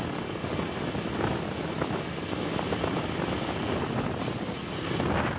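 Steady wind rushing over the camera microphone of a motorcycle moving at road speed, mixed with the motorcycle's running noise.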